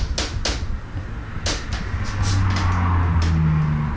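A series of light, irregular clicks or taps, about eight in four seconds, over a low hum.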